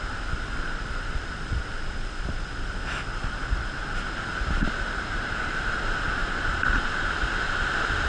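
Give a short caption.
Pacific surf washing onto a sandy beach, a steady wash that swells gently, under a constant high buzz. A few light knocks come through.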